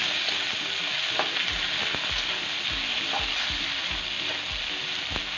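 Sliced okra sizzling in hot oil with browned garlic in a wok, a steady frying hiss with a few light knocks now and then.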